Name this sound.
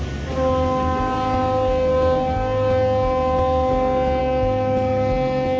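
ship horn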